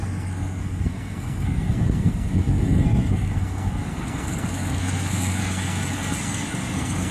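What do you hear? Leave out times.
Kubota DC-70 rice combine harvester's diesel engine running with a steady low hum, growing gradually louder.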